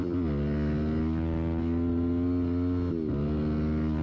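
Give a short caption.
Small single-cylinder four-stroke pit bike engine revving hard under acceleration. It climbs through the gears, with three sharp drops in pitch at the shifts.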